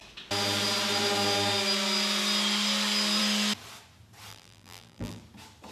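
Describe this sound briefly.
A couple of knocks.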